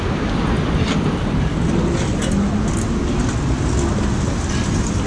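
Steady city traffic rumble from a busy street, with a few light clicks now and then.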